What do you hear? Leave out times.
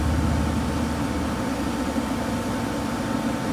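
Electric blower motor running steadily, pushing air into tarp air pillows: a steady rush of air with a thin constant whine.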